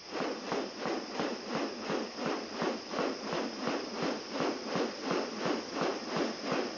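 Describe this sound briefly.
Wings of a male bird-of-paradise rustling in courtship display.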